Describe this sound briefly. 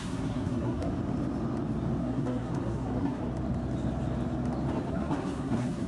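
City bus running along the road, heard from inside the passenger cabin: a steady engine drone and road rumble.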